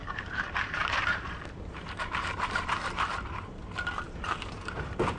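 Handling noise close to the microphone: irregular scraping and rustling as a travel tumbler is held and carried, with one sharp knock about four and a half seconds in.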